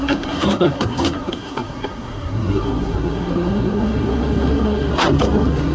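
Car engine heard from inside the cabin as the car pulls away: a low steady hum that comes up about two and a half seconds in. A few clicks and knocks come first, and there is one sharp click near the end.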